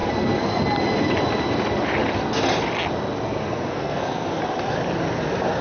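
Battery-powered city tram passing close by and drawing away, a faint steady whine that fades out about three seconds in, with a brief hiss near the middle. Under it runs the constant rush of wind and rolling noise from riding a bicycle alongside.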